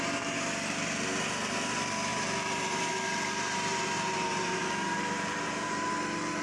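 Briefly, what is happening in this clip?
Small engine of a walk-behind outdoor litter vacuum running steadily at high speed, with a whining tone.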